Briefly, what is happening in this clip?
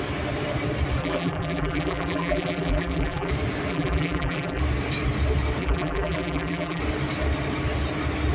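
Vehicle driving along, heard from inside the cab: a steady engine and road rumble, deep and even throughout.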